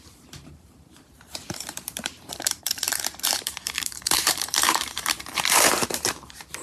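Foil wrapper of a trading card pack crinkling and being torn open. It starts about a second in, with the loudest rips around the middle and again near the end.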